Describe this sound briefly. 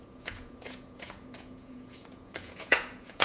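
Oracle cards being shuffled by hand: faint, scattered papery card clicks.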